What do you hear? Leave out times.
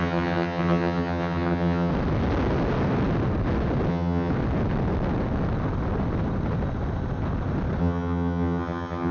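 Honda CBF1000's inline-four engine heard onboard at speed, with heavy wind noise on the microphone.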